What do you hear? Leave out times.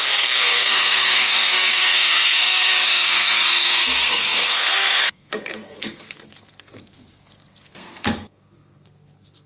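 Metalworking workshop sounds: scattered clunks and knocks.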